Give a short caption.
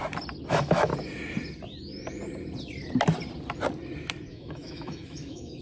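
A knife blade cutting and prying at the plastic seal of a chlorine-tablet tub, making scattered sharp clicks and scrapes, with birds chirping.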